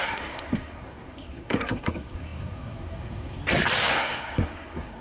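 AirForce Condor .22 PCP air rifle shooting: the report of a shot fading out, a few sharp clicks of the action being worked about two seconds in, then another loud shot a little before four seconds, trailing off over about a second.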